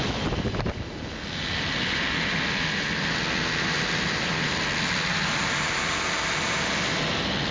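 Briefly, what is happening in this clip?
Paramotor engine and propeller running steadily in flight, with rushing air on the microphone.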